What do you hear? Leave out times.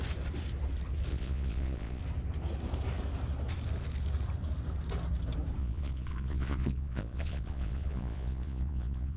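A steady low rumble throughout, with scattered rustles and light clicks, likely a small kitten scrambling over plastic sheeting and sticks in a rubbish pile.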